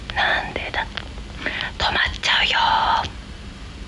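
A young woman whispering close to the microphone, in short breathy phrases, with a few light clicks in between.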